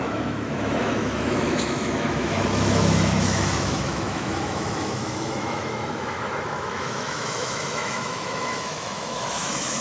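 Helicopter flying overhead, its rotor beating rapidly over the turbine noise; it is loudest about three seconds in, then slowly fades as it flies off.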